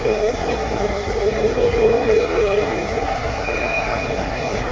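Boeing 737 jet engines running at taxi power as the airliner rolls along the taxiway: a steady noise with a held whining tone over it.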